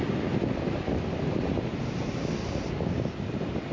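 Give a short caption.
Heavy, steady wind buffeting on an action camera's microphone as an e-mountain bike descends at around 73 km/h.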